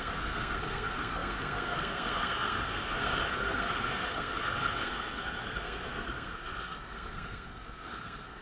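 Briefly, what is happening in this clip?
Skis sliding and scraping over the packed snow of a piste during a downhill run.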